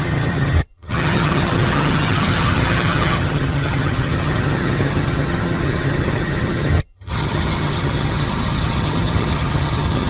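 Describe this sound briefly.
Heavy truck engines idling.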